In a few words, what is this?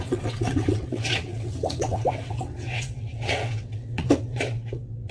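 water tap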